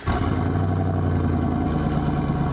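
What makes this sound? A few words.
truck engine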